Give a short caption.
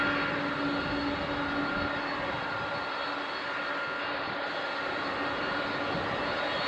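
Boeing 737-400 freighter's CFM56-3 turbofan engines during touchdown and the landing roll: a steady jet whine with several held tones over a dense rush.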